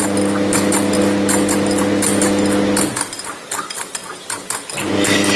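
A manual wire whisk stirring egg batter in a glass bowl, making rapid light clicks and scrapes. Under it runs a steady low hum that cuts out about two and a half seconds in and comes back near the end, where there is a louder sharp clink.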